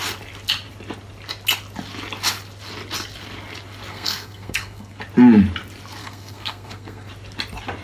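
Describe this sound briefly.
Close-miked biting and chewing of a piece of corn on the cob, with scattered crunches and wet mouth clicks.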